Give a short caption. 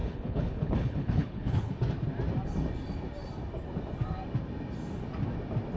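Coaches of a long-distance express train rolling past at close range on the adjacent track: a steady rumble with wheels clattering over the rail joints.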